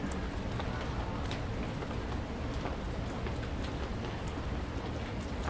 富陽自然生態公園, Taipei City - Rainy Day
In the park, Abandoned military passageway entrance, Rainy Day
Zoom H2n MS+XY